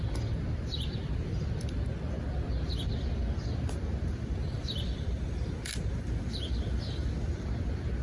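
Outdoor ambience with a steady low rumble and a bird calling in short falling chirps every second or two. About six seconds in comes a single sharp click from the Sony a7III's shutter as a photo is taken.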